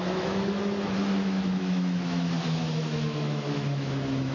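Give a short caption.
An engine passing: a steady hum that grows louder.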